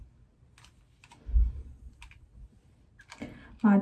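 A few light clicks from a curling iron's clamp and handle as it is worked through a lock of hair, with a soft low thump about one and a half seconds in. A woman's voice starts near the end.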